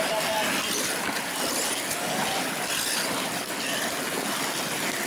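Radio-controlled monster trucks driving through wet mud, their motors running and tyres working in the muck, under a steady hiss of rain.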